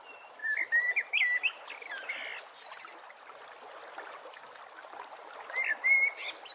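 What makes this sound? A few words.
songbird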